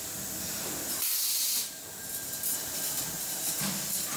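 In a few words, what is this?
pneumatic cylinder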